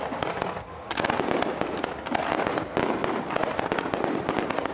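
Aerial fireworks display: shells bursting and crackling in rapid succession, many sharp bangs a second, with a brief lull about a second in.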